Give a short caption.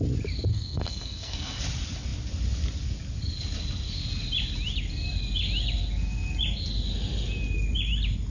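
Stream-side forest ambience.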